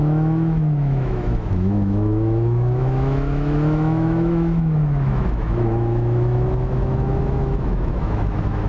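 Mazda MX-5 ND four-cylinder engine heard through an Ulter-Sport stainless centre-exit sports exhaust, revving as the car accelerates. The note climbs and falls away twice, then holds steady at a lower pitch from about six seconds in.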